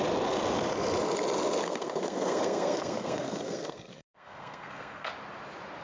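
Skateboard wheels rolling over rough concrete with scattered small clicks from the board. After a sudden cut about three and a half seconds in, quieter rolling follows, with a single sharp clack of the board about a second later.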